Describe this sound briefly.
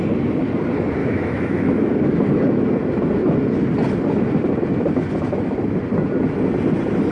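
Pakistan Railways passenger coaches running along the track, with steady wheel-on-rail noise heard from an open coach doorway.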